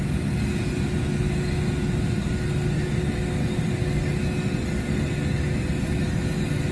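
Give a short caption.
A steady engine drone that holds one level throughout.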